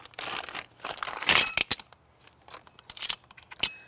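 A plastic bag of small metal mounting hardware rustling open, then the steel parts clattering and clinking against each other and into a metal magnetic parts bowl, loudest about one and a half seconds in, with a few separate clicks after.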